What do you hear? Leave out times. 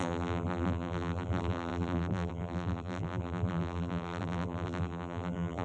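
Wind buffeting the microphone of a camera on a moving motorcycle: a loud, steady, rough rushing noise that flutters constantly, with no break.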